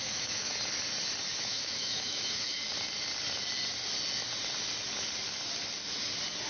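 Electric welding arc hissing steadily as a pass is run on the outside of a steel pipe joint, heating the root pass from behind until it glows red.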